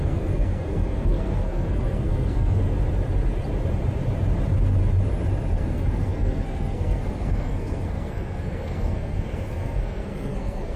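Car cabin noise while driving slowly: a steady low engine and tyre rumble that eases off in the second half as the car slows for a stop sign.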